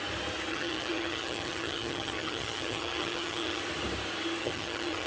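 Electric hand mixer running at a steady speed, its beaters churning through cake batter with flour just mixed in.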